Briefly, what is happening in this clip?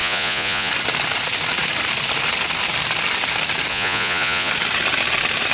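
A 1 hp Goulds submersible well pump discharging a high-pressure jet of water from the pipe on top of the well casing: a loud, steady hissing rush.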